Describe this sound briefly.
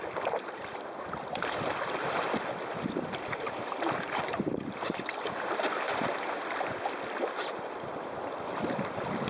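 Water rushing and splashing against a sailing kayak's hull as it runs through choppy waves, with many short splashes, and wind buffeting the microphone.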